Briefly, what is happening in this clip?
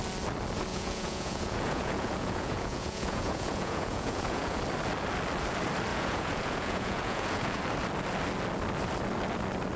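DJI Phantom 2 quadcopter's motors and propellers heard from on board: a loud, steady buzzing drone with a low hum, mixed with wind rushing over the microphone.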